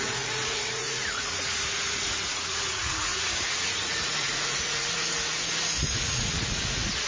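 Bosch GSB 501 corded drill running at speed off the mains after a new needle bearing and change-over switch have been fitted: a steady motor whine with a brief dip in speed about three seconds in. Near the end it is switched off and the whine falls as it winds down.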